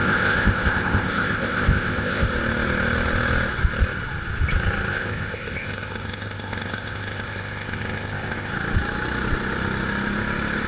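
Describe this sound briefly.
Go-kart engine running under load through a lap, its pitch rising and falling as the kart accelerates out of corners and backs off into them, with a steady rushing noise on the mounted camera and a few brief sharp knocks.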